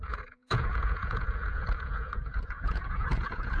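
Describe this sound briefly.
Electric 4x4 RC buggy's motor and gears whining, heard from a camera mounted on the car, with tyre and gravel noise as it drives over wet ground.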